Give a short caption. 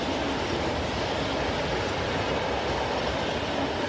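Freight train of covered grain hopper wagons rolling past close by at a steady speed: the steady, loud noise of steel wheels running over the rails, wagon after wagon.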